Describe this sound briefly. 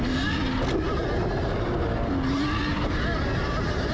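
Dirt bikes racing on a motocross track: a constant rush of wind and tyre noise, with the motor pitch rising and falling over and over as the bikes accelerate and back off through the corners and jumps.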